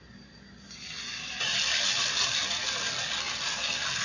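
Potato pancake batter frying in an oiled nonstick pan, a steady sizzle that starts faintly about a second in and grows louder a moment later as the batter spreads in the hot oil.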